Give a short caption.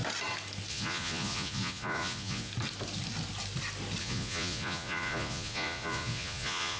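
Chopped garlic and whole spices sizzling in hot oil in a non-stick frying pan, with short scrapes and knocks of a spoon as they are stirred.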